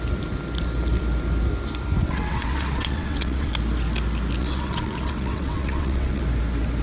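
Cats chewing fried tilapia, crunching the fish bones, with a run of sharp crunches and crackles a couple of seconds in. A steady low rumble lies under it.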